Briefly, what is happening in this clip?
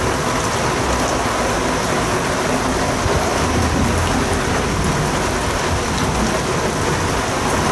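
Rain from a sudden summer downpour falling steadily onto a garden pond's water surface, a continuous even patter of drops on water.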